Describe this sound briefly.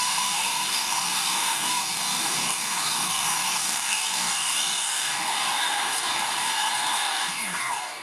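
Portable jobsite table saw running and ripping wooden boards, its motor whine dipping and rising as the blade takes the load.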